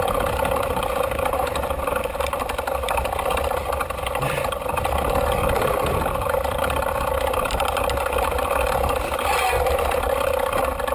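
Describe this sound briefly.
Mountain bike riding fast down a dirt singletrack, heard through a handlebar-mounted GoPro: a steady rush of tyre and wind noise with the bike rattling.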